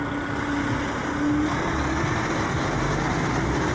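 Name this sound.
truck engine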